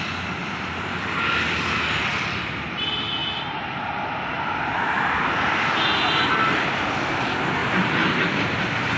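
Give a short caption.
Highway traffic passing close by: motorcycles, scooters, cars and an APSRTC bus, a steady rush of tyre and engine noise.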